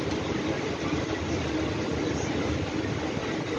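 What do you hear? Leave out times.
Steady rumble of a passenger express train's coaches running along the track, heard through an open coach window.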